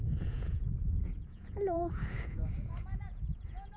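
Wind rumbling on the microphone, with a child's frightened cry of "no, no" about two seconds in and more whimpering near the end.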